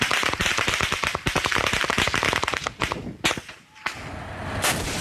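Heavy small-arms fire: a fast, dense run of gunshot cracks for about three seconds. It then thins to a few single shots, with one loud crack near the end.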